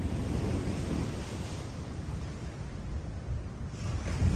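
Surf from a rough sea washing up the sand: a steady rush that swells twice, with wind buffeting the microphone.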